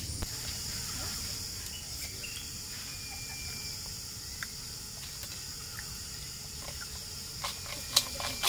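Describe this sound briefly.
Steady high-pitched drone of insects.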